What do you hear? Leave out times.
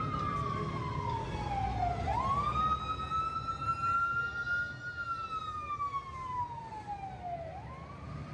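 Emergency vehicle siren sounding a slow wail: the pitch snaps up quickly.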